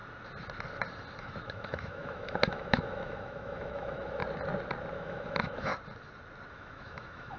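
Single-engine light aircraft's engine and propeller droning steadily, heard from inside the cockpit during a low pass down the runway, with several sharp clicks and knocks scattered through it, the loudest about two and a half seconds in.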